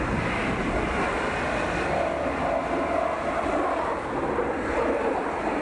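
Mitsubishi L200 pickup's engine revving hard under load as it climbs a snowy slope, wheels spinning and throwing snow and slush, with the engine note wavering as it goes.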